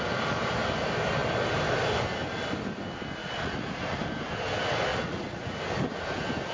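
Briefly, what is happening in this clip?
Pratt & Whitney JT8D turbofans of a Boeing 727 freighter running close by, a steady high whine over a dense rumble.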